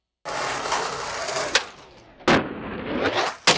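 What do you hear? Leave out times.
Skateboard wheels rolling on concrete, cut by several sharp cracks and slaps of the board's tail popping and the deck hitting the ground.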